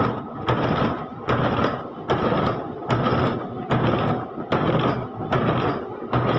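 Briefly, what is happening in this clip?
Ceiling-fan hook wire-forming machine running.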